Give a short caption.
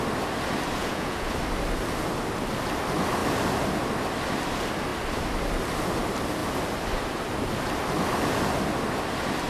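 Man-made waves breaking and churning in a wave pool: a steady rush of surf.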